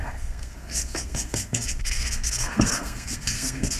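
Felt-tip marker writing on flip-chart paper: a run of short scratchy strokes as the words are written.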